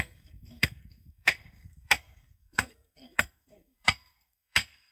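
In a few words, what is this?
pickaxe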